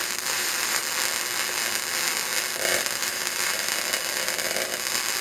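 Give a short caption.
MIG welding arc on a steel pipe coupon.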